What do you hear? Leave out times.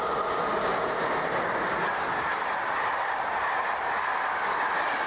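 Electric-hauled passenger trains running through a station, heard as a loud, steady rush and rattle of coaches passing.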